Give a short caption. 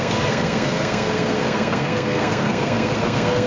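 WEIMA WLK15 single-shaft shredder with a 90 kW drive, its toothed rotor running under load as it tears PVB film into flakes: a steady, even mechanical noise with a constant tone running through it.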